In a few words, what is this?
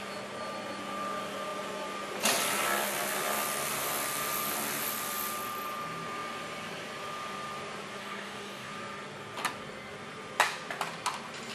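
power ratchet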